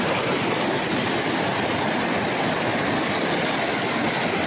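Shallow river water flowing over a pebble and cobble bed, a loud steady rushing.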